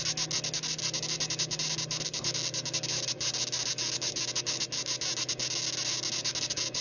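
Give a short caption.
Steady hissing static dotted with frequent crackling clicks over a constant low hum.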